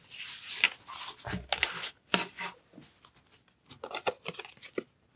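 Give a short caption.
Tarot cards being handled.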